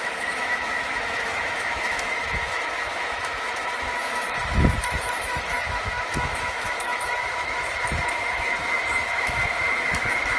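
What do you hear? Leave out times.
G-scale model train of CSX Dash 9 diesel locomotives and coal hoppers running on its track, with a steady whine from motors and wheels.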